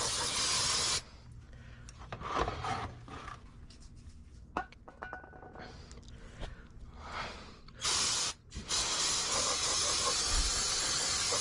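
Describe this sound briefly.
Aerosol brake parts cleaner sprayed onto a drum-brake backing plate in hissing bursts.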